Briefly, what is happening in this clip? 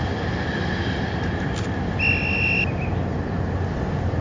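Ships' engines running with a steady low drone as a tug works at a destroyer's bow, with a few sharp knocks.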